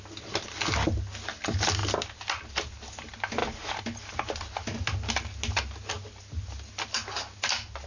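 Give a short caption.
Plastic recoil starter housing of a Husqvarna 44 chainsaw being handled and pressed into place on the engine.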